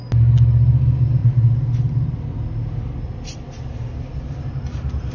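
A low, steady hum-rumble that starts abruptly with a click about a third of a second in, with a few faint ticks above it.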